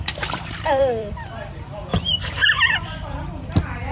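Toddlers splashing in a shallow pool: a few sharp slaps on the water, and a short burst of a small child's high-pitched squeals a little after the middle, the loudest sound.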